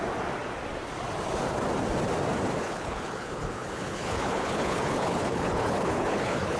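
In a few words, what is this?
ocean waves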